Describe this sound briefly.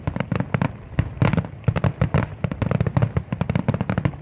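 Aerial fireworks finale: a rapid, dense barrage of shell bursts and crackle.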